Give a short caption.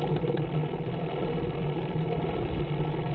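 Motor trike engine running steadily while riding along a road, with road and wind noise on the microphone.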